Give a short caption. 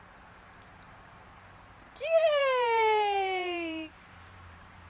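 Kitten meowing.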